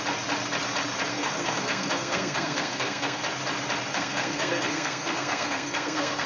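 Hightex #733BP heavy-duty sewing machine running steadily, its needle stitching spirally through a thick stack of stiff sisal buffing-wheel cloth: a fast, even clatter of stitches over a steady hum.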